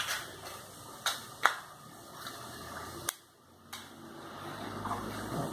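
Matches being struck on a matchbox to light a gas stove burner that did not light: a few short, sharp scratches in the first half. A low steady hum builds over the last two seconds.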